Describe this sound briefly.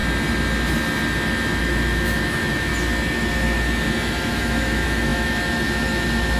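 Tsugami SS327-5AX Swiss-type CNC lathe machining under flood coolant: a steady, loud running sound with several held high whining tones over a hiss of spraying coolant.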